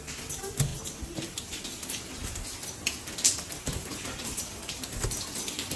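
Light rain pattering and dripping, heard as irregular scattered ticks with an occasional soft thump.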